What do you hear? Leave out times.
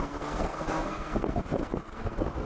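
Saturn Sky's 2.4-litre Ecotec four-cylinder engine rising in pitch as the open-top roadster picks up speed.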